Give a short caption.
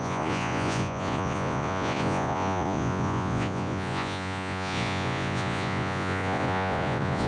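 Car sound: a steady vehicle hum with several sharp knocks and clicks.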